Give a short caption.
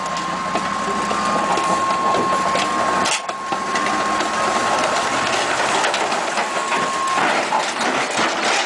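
Steel tracks of a tracked self-propelled gun clanking and grinding as it climbs onto a lowboy trailer and tips over.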